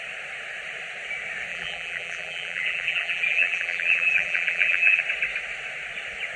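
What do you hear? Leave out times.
A nightingale singing at dusk.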